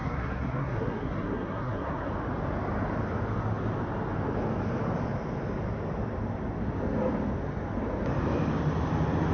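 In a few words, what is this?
jet airliner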